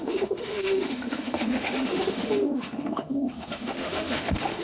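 Domestic pigeons cooing, with one sharp knock about four and a half seconds in.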